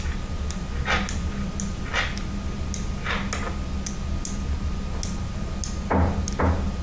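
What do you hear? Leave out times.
Small metal magnetic balls clicking together one by one as they are snapped onto a chain and into a flat grid.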